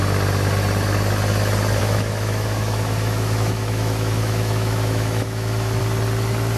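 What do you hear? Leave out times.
Inboard engine of a small fishing boat running under way with a loud, steady low drone.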